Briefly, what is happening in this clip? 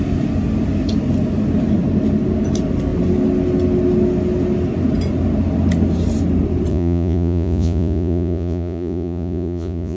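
Airplane passing overhead.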